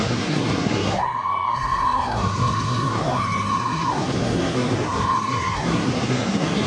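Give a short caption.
Steady rush of a 30-foot waterfall and whitewater.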